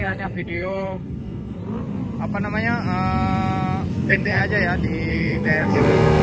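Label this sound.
motorcycle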